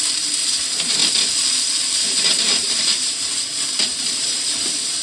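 Thick yakisoba noodles sizzling in a frying pan with olive oil and a little added water, tossed and loosened with chopsticks: a steady hiss broken by several short scrapes and clicks against the pan.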